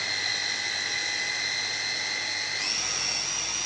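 Electric mini chopper running at full speed, blending cooked asparagus with eggs and grated cheese: a loud, steady motor whine whose pitch steps up about three seconds in.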